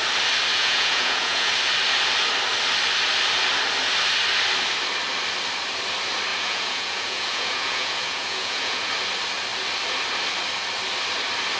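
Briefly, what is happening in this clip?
CNC machining centre milling 4140 steel with a half-inch solid-carbide variable-pitch end mill: a steady hiss of cutting and machine noise.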